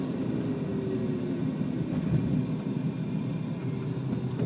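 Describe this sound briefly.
Car engine and road noise from a moving car, a steady low rumble.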